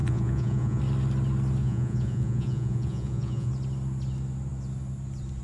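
An engine runs with a steady low hum that slowly fades. Over it come faint, repeated short falling chirps, like a small bird calling.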